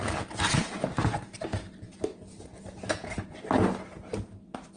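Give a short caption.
Hands handling plastic and cardboard packaging: irregular rustling, small clicks and taps.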